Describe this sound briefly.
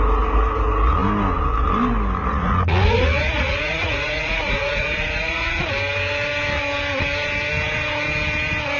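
Engine and wind noise of a vehicle at highway speed.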